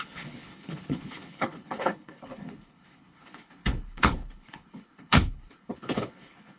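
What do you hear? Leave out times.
A string of knocks, clicks and clatters from plastic oil bottles being handled while topping up a motorcycle engine with oil.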